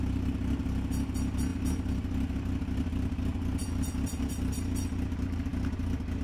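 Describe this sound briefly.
2003 Yamaha R6's inline-four engine being blipped, the revs climbing and falling back in quick throttle blips.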